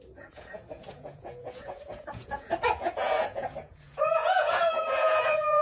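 Wyandotte chickens clucking softly, with a louder call about three seconds in, then a rooster crowing: one long held note, falling slightly in pitch, for nearly two seconds near the end.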